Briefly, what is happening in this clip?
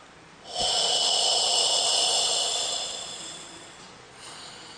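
Slow, deep audible breathing.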